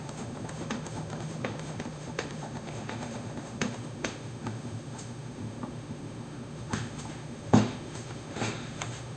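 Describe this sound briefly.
Plastic housing of a hand blender being handled and reassembled: irregular clicks and knocks as the plastic parts are fitted and tapped together, with a small screwdriver turning a housing screw.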